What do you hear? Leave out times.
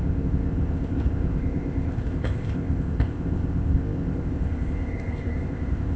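Steady airliner cabin noise: a continuous low rumble of engines and airflow.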